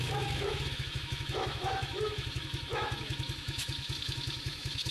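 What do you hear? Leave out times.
Small single-cylinder 125 cc four-stroke ATV engine running.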